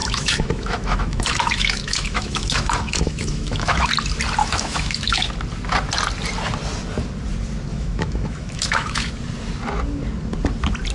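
Water splashing and dripping in a plastic washbasin as hands wash a baby monkey sitting in it: a string of short splashes, busiest in the first half and sparser after.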